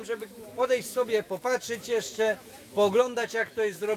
Poczopek, Silvarium, Polska - Opowieść o soku brzozowym, cz.2
opowieść o tym jak się pozyskuje sok z drzewa brzozowego
Polska, European Union, 20 April, ~09:00